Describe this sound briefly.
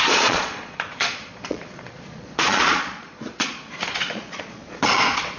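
Cowboy boots stomping on and crushing model train buildings: a long series of crunches and cracks of breaking model pieces at uneven intervals, with debris scraping and crackling underfoot between the stomps.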